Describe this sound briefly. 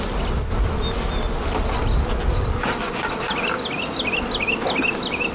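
Honey bees buzzing steadily around an opened Langstroth hive.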